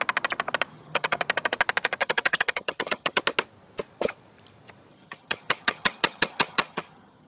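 Claw hammer striking a chisel to pare out the inside of a log, in fast runs of sharp, ringing taps for about three seconds, then slower, spaced blows that stop shortly before the end.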